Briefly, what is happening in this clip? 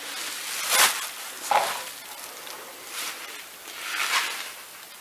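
Handling noise from a removed outboard-motor hood being turned over in the hands: a few light knocks and rustles.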